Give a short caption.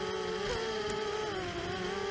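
ImmersionRC Vortex 250 Pro racing quadcopter's brushless motors and propellers whining, heard from on board, the pitch rising and falling with the throttle.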